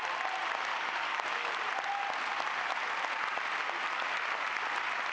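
An audience applauding steadily, dense clapping with a few scattered shouts.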